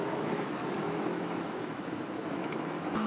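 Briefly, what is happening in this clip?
Street traffic.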